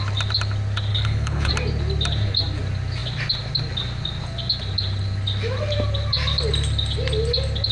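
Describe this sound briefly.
A bird chirping over and over.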